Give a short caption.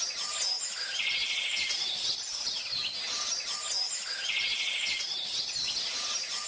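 Looped birdsong: high chirps and calls with a buzzy call in each pass.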